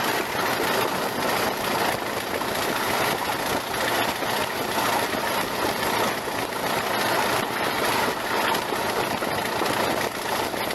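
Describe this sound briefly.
Class 20 diesel locomotive running along the line, its English Electric V8 engine working steadily together with the noise of the wheels on the rails, heard from beside the cab. A steady mix of engine and running noise with frequent small knocks and no break.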